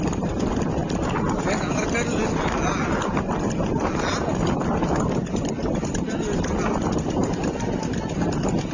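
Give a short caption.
A pair of racing bulls galloping on a paved road, hooves clattering steadily as they pull a flatbed bullock cart, with voices shouting over the top.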